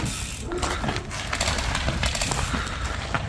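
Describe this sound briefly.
Loaded touring bicycle pushed off and ridden away over a gravel road: tyres crunching on the loose gravel, with irregular clicking from the rear hub's freewheel.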